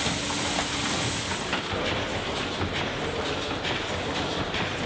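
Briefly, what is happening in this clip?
Steam hissing steadily at a Cornish boiler.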